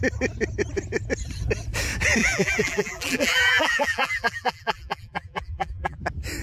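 A person laughing hard in rapid, evenly paced bursts, with a loud drawn-out shriek of laughter a little past three seconds in.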